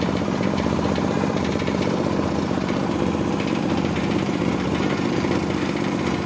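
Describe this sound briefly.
Engine-driven oil palm frond chopper running under load, its blades shredding a palm frond fed into the hopper; a loud, steady mechanical din with no let-up.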